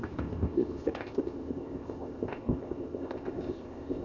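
Many distant New Year's fireworks and firecrackers going off across a town: a constant rumble of overlapping pops and bangs, several a second, with one sharper bang a little past halfway.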